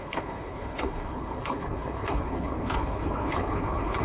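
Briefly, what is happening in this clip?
Chinese all-in-one diesel air heater starting up.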